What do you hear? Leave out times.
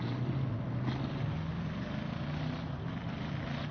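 Demolition derby cars' engines revving, their pitch rising and falling over and over as the cars push against each other.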